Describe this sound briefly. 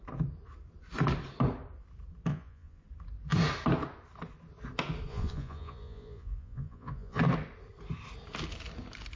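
Irregular thunks, clicks and clatter of a hard plastic motorcycle body part, needle-nose pliers and small hardware being handled and set down on a desk.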